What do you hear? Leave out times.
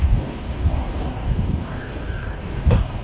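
Footsteps of someone walking on a wet pavement.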